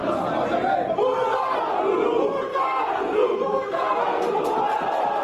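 A football team in a dressing-room huddle shouting together as one loud group, a pre-match rallying cry of many overlapping men's voices.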